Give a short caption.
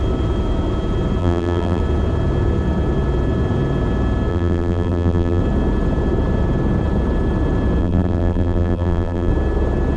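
Airbus H125 (Esquilo B3e) helicopter in flight: the steady whine of its Arriel 2D turboshaft engine over the low, dense drone of the rotors, holding even throughout.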